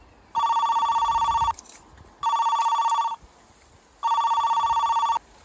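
A telephone ringing in trilling rings about a second long, with a shorter pause between them: three full rings and a fourth starting at the very end.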